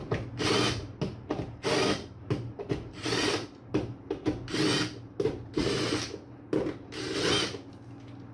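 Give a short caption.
Cordless electric screwdriver running in a dozen or so short bursts, driving the terminal screws of miniature circuit breakers.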